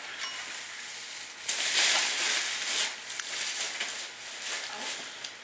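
A cat eating soaked dry kibble out of a bowl of water: wet crunching and lapping with scattered small clicks, loudest for about a second near the middle.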